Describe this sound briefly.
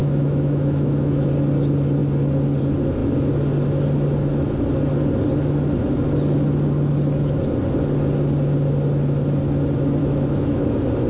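The LET L-410's twin turboprop engines and propellers drone steadily, heard from inside the cabin on approach. A strong, low, steady hum sits over a broader rumble.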